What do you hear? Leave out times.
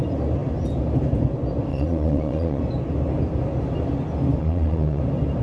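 A passenger train running at speed, heard from inside the carriage: a steady rumble of wheels on the track and running gear.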